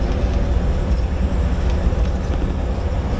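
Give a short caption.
Inside a semi-truck's cab at highway speed: a steady low rumble of the diesel engine and road noise, unchanging throughout.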